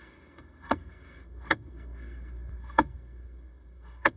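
Four sharp plastic clicks from the small lidded compartment under the rear centre-console vents of a Nissan Skyline as it is opened and pushed shut by hand, with low handling rumble between the clicks.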